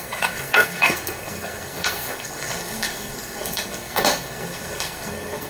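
A few scattered light clicks and taps of handling in a quiet room, the sharpest about four seconds in.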